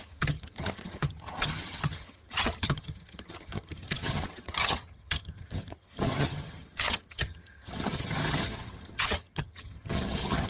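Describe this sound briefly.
Short-handled hoe chopping into a heap of earth on a plastic sheet, breaking up clods.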